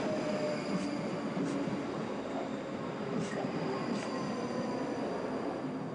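ScotRail electric multiple-unit train running along the platform close by: a loud steady rumble of wheels on rail with a faint steady high whine and a few sharp clicks from the wheels.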